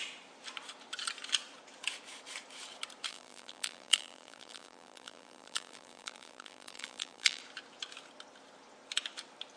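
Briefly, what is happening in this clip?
A cloth rubbing over a small hard plastic toy as it is wiped clean.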